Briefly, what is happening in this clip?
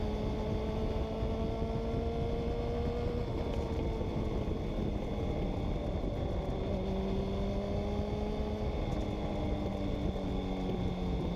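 Honda CBR600 F3's inline-four engine running at motorway speed under a loud rush of wind noise.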